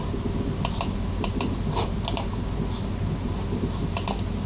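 Computer mouse button clicking: a series of short sharp clicks, several in quick pairs, with a louder click near the end.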